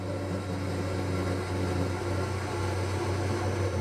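Circular metal-cutting saw running steadily under coolant as its blade cuts through a square steel bar, a constant motor hum under a grinding hiss. The sound cuts off suddenly near the end.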